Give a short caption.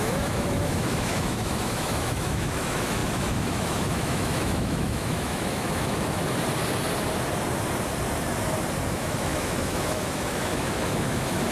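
Surf on a beach: a steady wash of breaking waves.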